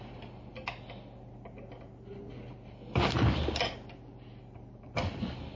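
Knocks and clicks of a metal device housing and a hand tool being handled on a workbench: a sharp knock at the start, a louder clatter of clicks about three seconds in, a shorter one about five seconds in, and light ticks between.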